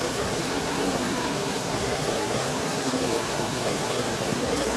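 Steady, even roar of an indoor water park hall, running water and air handling blended together, with a faint steady hum underneath.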